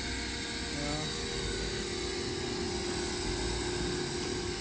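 Ryobi 1800 PSI corded electric pressure washer running steadily, its motor and pump giving a constant hum under the hiss of the foam cannon spraying soap.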